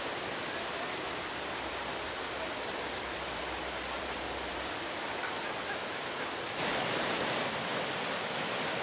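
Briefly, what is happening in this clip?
Whitewater rapids rushing.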